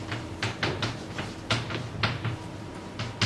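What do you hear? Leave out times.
Chalk writing on a blackboard: a quick, irregular run of short taps and scrapes as characters are written stroke by stroke.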